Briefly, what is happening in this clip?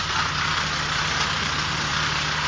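40 hp mobile wood chipper running steadily.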